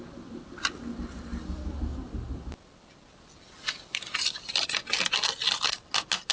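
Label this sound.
plastic toys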